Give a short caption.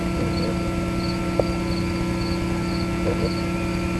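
Steady electrical hum on an old camcorder soundtrack.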